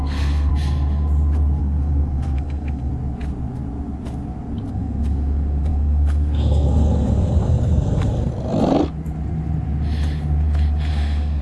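Deep, steady rumbling drone of a dramatic film soundtrack, with several short hissing sounds over it, the longest in the second half.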